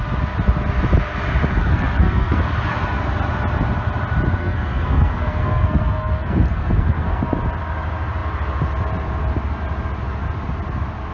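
Two Class 66 diesel-electric locomotives working in multiple, their two-stroke EMD V12 engines giving a steady low rumble with a whine on top as they pass overhead on a bridge. Wind buffets the microphone.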